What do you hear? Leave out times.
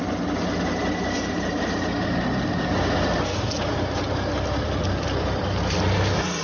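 Diesel engine of an off-road trial truck running under load as it crawls through deep mud.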